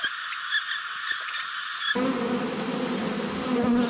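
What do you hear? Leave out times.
Swarm of honey bees buzzing around and on a hive box: a steady hum of many bees.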